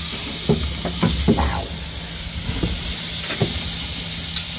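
Steaks sizzling on a hot charcoal grill, a steady hiss, with about six short clicks of metal tongs against the grate and meat as the steaks are turned.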